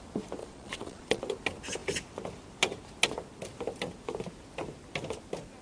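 Footsteps on snow at a steady walking pace, each step a short crunch.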